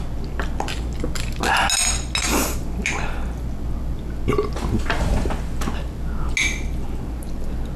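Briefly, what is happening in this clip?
Close-miked eating of ramen noodles.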